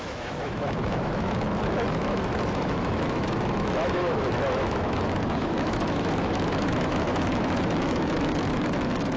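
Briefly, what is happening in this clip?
Two sharp bangs.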